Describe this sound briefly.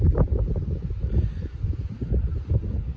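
Wind buffeting a handheld phone's microphone.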